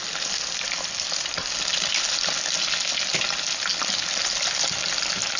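Breaded crappie fillets frying in shallow oil in a skillet: a steady crackling sizzle as they are turned with a fork. There is one sharper click about a second in.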